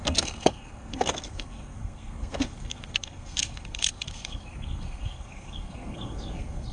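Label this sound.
rescue hardware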